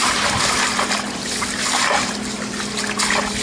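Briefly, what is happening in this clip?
Sea water washing and lapping against a rocky shore.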